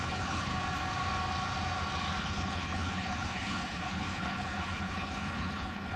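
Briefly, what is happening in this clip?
Loaded Union Pacific coal train's GE diesel locomotives running, a steady low rumble with a constant high whine over it.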